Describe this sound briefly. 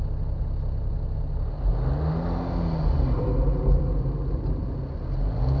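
Jeep Wrangler Rubicon engine idling steadily.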